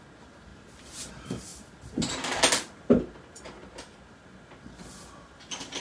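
Colored pencils and pens handled on a hard desktop: a few light clicks, a rough scrape about one and a half seconds in and a low knock just after, as pencils are set down and picked through.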